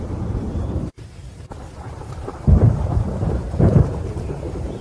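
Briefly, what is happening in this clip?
Thunderstorm.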